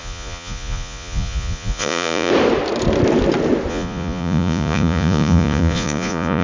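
A single sharp blast about one and a half seconds in, followed by a long rumbling noise that builds up again toward the end.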